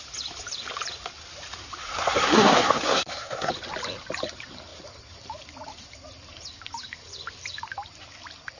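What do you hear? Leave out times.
Stream water splashing and trickling.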